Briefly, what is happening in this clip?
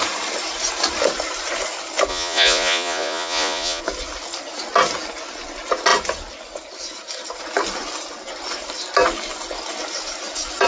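Wooden utensil stirring sliced bitter melon through tomatoes and onions in a non-stick wok, with irregular scrapes and knocks against the pan over a low, steady sizzle of frying.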